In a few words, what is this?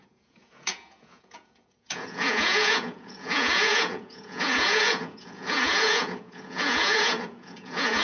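tractor engine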